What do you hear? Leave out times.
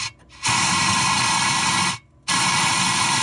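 Compressed-air blow gun hissing in loud blasts down a freshly drilled spark plug hole, blowing out the metal shavings left by drilling for a thread-repair insert. Three long blasts.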